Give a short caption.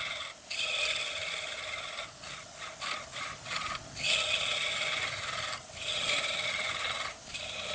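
Wood lathe spinning a workpiece while a turning tool scrapes and cuts the wood, with a steady pitched whine under the scraping.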